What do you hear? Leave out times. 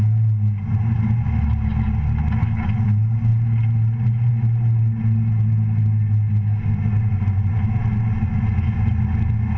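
Race car engine idling and running at low speed, heard from onboard: a steady low drone whose level shifts a few times as the throttle changes.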